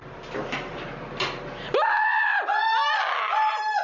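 Rustling handling noise, then from about halfway a loud, high-pitched drawn-out scream in several held notes with short breaks.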